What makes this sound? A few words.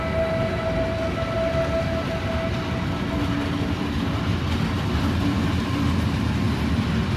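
freight train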